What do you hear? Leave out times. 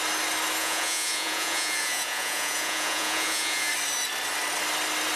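Portable benchtop table saw running at full speed with its blade raised high, a loud, steady motor and blade whine.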